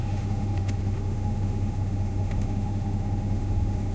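Old Chevy pickup truck's engine idling steadily.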